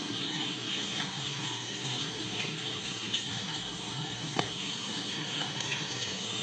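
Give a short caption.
Vegetable ghee (Dalda) heating and melting in a non-stick kadai over a gas flame, with a steady low sizzle and scattered small crackles. The fat is still warming up, not yet hot enough for the semolina to go in.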